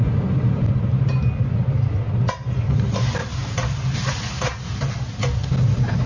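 Minced pork sizzling in a hot stainless steel frying pan while a metal spatula stirs and scrapes it, with a sharp clack of spatula on pan about every second from about two seconds in. A steady low hum runs underneath.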